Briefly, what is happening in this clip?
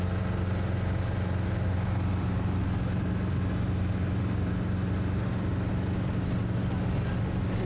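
Steady low drone of a vehicle's engine and road noise heard from inside the moving vehicle's cabin.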